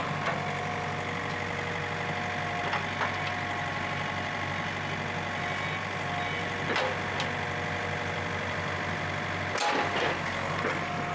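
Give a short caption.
Komatsu PC50MR-2 mini excavator's diesel engine running steadily as the boom and arm are worked and the house swings. A hydraulic whine comes and goes with the movements, and there are a few sharp metal clanks.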